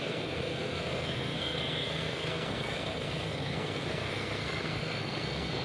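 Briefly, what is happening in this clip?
Heavy Hino 500 truck diesel engines running steadily under load on a steep climb.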